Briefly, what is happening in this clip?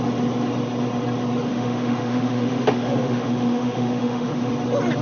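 Steady low electrical hum, like a small motor or fan running.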